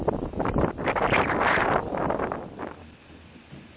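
Wind buffeting the camera's microphone in loud, uneven gusts, falling to a much quieter hiss about three seconds in.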